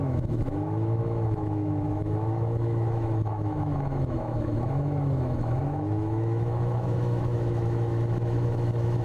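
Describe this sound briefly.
Sea-Doo personal watercraft engine running under way.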